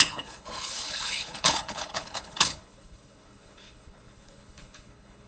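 A metal frying pan handled on an electric coil stove burner: a couple of clanks, about a second of scraping as it slides, then a quick run of knocks and clanks as it is set back down.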